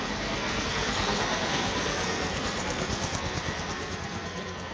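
A motor engine running close by, a steady low rumble that swells slightly in the middle.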